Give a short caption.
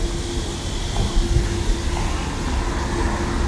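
Outdoor city street ambience: a steady low rumble and hiss of distant traffic, with a faint steady hum.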